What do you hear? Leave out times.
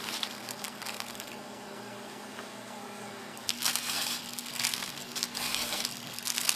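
Dense, irregular crinkling and crackling handling noise over a steady low hum.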